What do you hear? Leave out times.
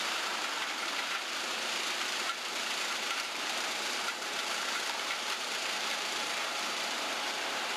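Diesel engine of a heavy tracked land-clearing machine with a hydraulic boom, running steadily and loudly.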